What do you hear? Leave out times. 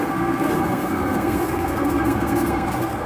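ProtoTRAK SLX CNC lathe running under program, its spindle turning and the tool cutting the ball end of a metal hitch ball. A steady hum of several tones over a rushing noise.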